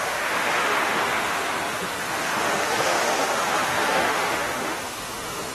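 Surf washing onto a sandy beach: a steady rushing hiss that eases a little about five seconds in.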